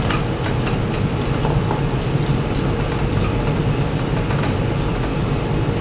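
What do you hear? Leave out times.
Light clicks and taps of antenna cable connectors being fitted onto a small plastic cellular modem by hand, a few at a time, over a steady low hum.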